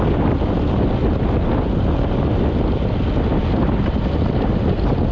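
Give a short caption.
Steady, heavy wind rumble on the microphone of a road bike moving at about 36 km/h.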